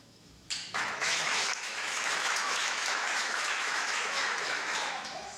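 Audience applauding, breaking out suddenly about half a second in and dying away near the end.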